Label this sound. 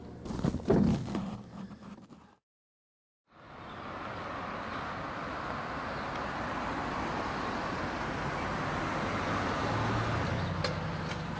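car door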